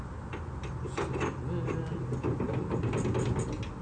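Irregular metallic knocks, clanks and rattles from the metal conduit frame of a scissor-style duck blind being lifted and pinned in place on a jon boat, with a low steady hum underneath.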